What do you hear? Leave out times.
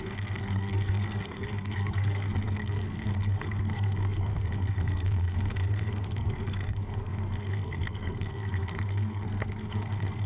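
Road noise of a bicycle riding on wet asphalt, picked up by an action camera mounted down by the front tyre.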